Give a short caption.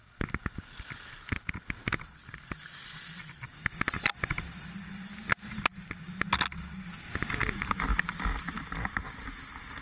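Skis hissing and scraping over snow, with wind buffeting the microphone of a pole-held action camera and frequent knocks and clicks from handling.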